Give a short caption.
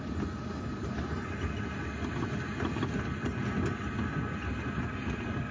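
Small ride train running along its track.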